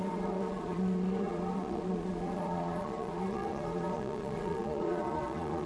Soundscapes > Urban
Church bells ringing from a small church in a village. Sounds of people and some traffic can be heard. Birds are chirping and ravens are cawing. An idyllic lazy Sunday in the village.